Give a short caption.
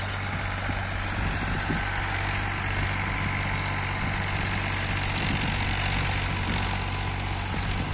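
Powertrac 434 DS Plus tractor's three-cylinder diesel engine running steadily under heavy load while it pulls a 16-disc harrow through dry soil.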